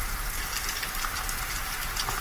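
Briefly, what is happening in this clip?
Underwater ambience picked up by a diving camera: irregular sharp clicks and crackles over a faint steady hiss.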